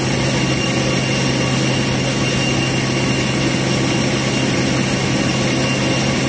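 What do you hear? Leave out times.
Steady, unbroken engine drone with a constant thin high whine above it: machinery running while jet fuel is pumped through the refuelling truck into an Airbus A320.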